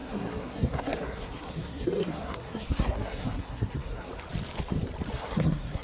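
Kayak paddle strokes in calm sea water, with irregular splashes and water washing along the plastic hull of a sit-on-top kayak, and wind buffeting the microphone.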